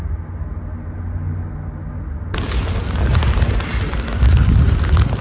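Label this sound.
rain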